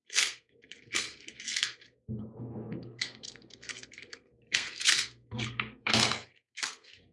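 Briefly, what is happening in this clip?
Packing tape being ripped and peeled off a parcel and bubble-wrap plastic crinkling as it is unwrapped: a string of short, irregular crackling rips.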